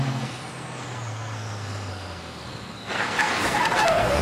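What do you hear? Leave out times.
1100 hp MAN racing semi truck's engine revving hard and dropping back again and again as it is driven in drifts. Tyres squeal and hiss in spells.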